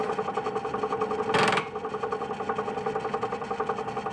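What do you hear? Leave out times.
A few handling knocks.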